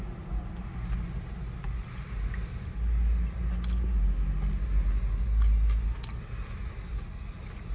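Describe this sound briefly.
Close-up chewing and biting of a burrito, heavy with low muffled thuds that come and go in irregular bursts.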